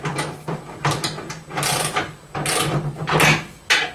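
Ratcheting torque wrench clicking in short, irregular strokes as the corner bolts of a roller frame are snugged down until they meet resistance.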